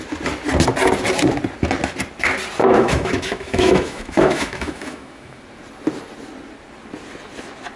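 Cardboard boxes being handled, a shoebox taken out of a shipping carton: a run of knocks, scrapes and rustles lasting about four seconds, with the loudest thud a little before three seconds in.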